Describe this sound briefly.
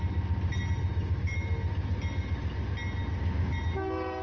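A KCSM diesel freight locomotive sounding its multi-chime air horn as it passes close by.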